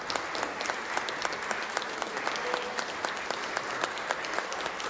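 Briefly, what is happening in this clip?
Concert hall audience applauding.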